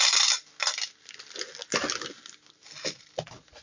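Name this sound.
cat food pouring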